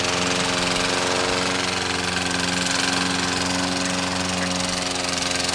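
Gasoline push lawn mower engine running at a steady pitch. Near the end a rougher low rumble comes in.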